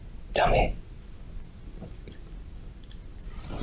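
A short, soft breathy vocal sound close to the microphone, a sigh or murmur, about half a second in, then a faint click, and another breathy swell beginning just before the end.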